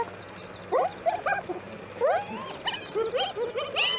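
A group of spotted hyenas giggling: short, rising, pitched whoops in quick overlapping series from several animals, with bursts about a second in, again past the two-second mark and near the end. The giggling is a sign of nervous energy and excitement over food, not of enjoyment.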